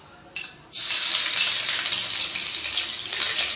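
Hot oil with whole spices bursting into a steady sizzle about half a second in, as a spoonful of ginger-garlic paste is dropped into it, after a few light clicks of the spoon against the bowl.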